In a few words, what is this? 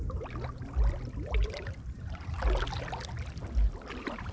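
water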